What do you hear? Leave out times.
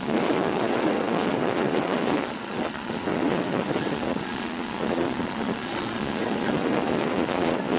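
Heavy diesel machinery running steadily at work.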